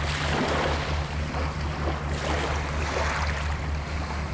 Point Molate beach, now closed to the public, pretty spot with nice views of Richmond bridge, very polluted .. I am cleaning this beach for few months now and it really made me think of importance of clean environment..... I like this recording of waves for changes in their tempo and made me think of making series of such long recordings of waves hitting a shore... Please, help to clean our planet....
21 March 2011, 02:21